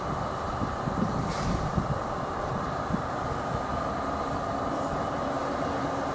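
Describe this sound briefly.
Irish Rail 8300 class DART electric multiple unit standing at the platform with a steady electrical hum.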